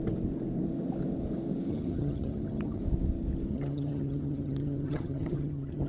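Boat motor running steadily, a low hum of several even tones, with a few short low thumps about two to three and a half seconds in.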